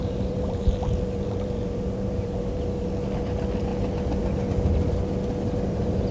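Bush ambience from a remote waterhole camera's microphone: a steady low rumble with a constant faint hum and scattered faint high chirps.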